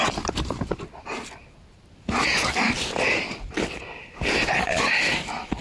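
A dog panting close by in three short spells, with a brief quiet gap about two seconds in.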